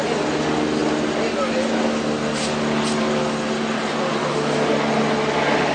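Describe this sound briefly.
A vehicle engine idling with a steady, even hum, and indistinct voices talking over it.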